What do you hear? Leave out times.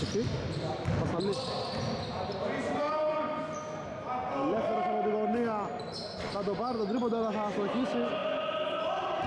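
A basketball being bounced on a wooden court during a game, the bounces echoing in a large sports hall, with voices talking and calling over it almost throughout.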